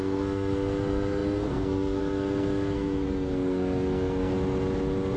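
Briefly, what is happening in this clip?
Aprilia Tuono V4 1100 Factory's 65-degree V4 engine at full track pace, heard from on board.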